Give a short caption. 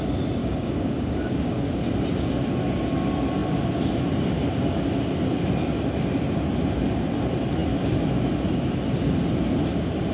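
Helsinki metro train running at speed, heard from inside the carriage: a steady low rumble of wheels on the rails.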